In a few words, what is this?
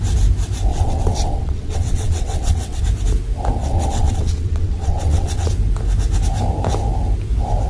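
colored pencil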